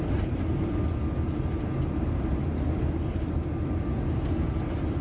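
Steady low road and engine rumble of a moving vehicle, heard from inside as it cruises along the highway.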